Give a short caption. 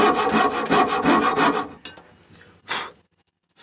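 Coping saw cutting through a birch rail in quick, rhythmic strokes, sawing out the waste of a notch for a lap joint.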